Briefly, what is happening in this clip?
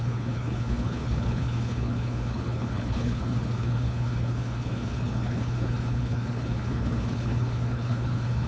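Light propeller aircraft's piston engine and propeller droning steadily in cruise, heard from inside the cabin.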